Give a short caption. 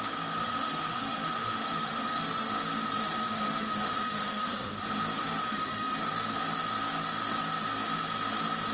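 Motor-driven wood-splitting machine running with a steady high whine, while blocks of wood are fed into its spinning head.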